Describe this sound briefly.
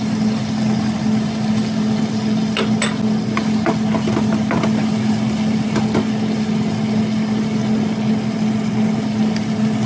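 Bell peppers frying in a non-stick pan, with a steady sizzle over a constant low hum from the stove or range hood.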